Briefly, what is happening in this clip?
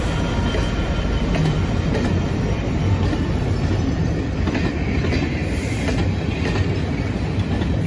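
Diesel locomotive passing with its train.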